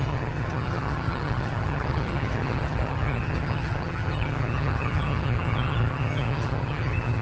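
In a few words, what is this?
robin nestlings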